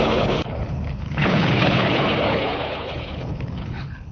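Two explosions: one blast already going as it starts and cutting off about half a second in, then a second blast about one and a half seconds in that slowly dies away.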